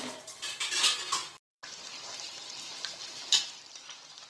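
Steel lid clattering as it is set on a steel cooking pot, with several metallic clicks. Then rice and stock bubbling at the boil in the pot, a steel slotted spoon stirring and one sharp clink of the spoon against the pot about three and a half seconds in.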